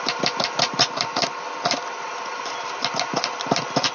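Kitchen knife chopping quickly on a cutting board, about five strokes a second, in two short runs with a pause between.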